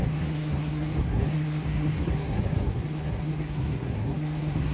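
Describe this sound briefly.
Outboard motor on a fishing boat running at a steady speed, with wind buffeting the microphone.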